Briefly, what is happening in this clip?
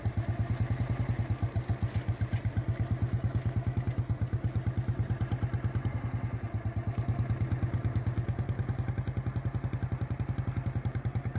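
Old Royal Enfield Bullet's single-cylinder four-stroke engine idling with a steady, evenly spaced thump.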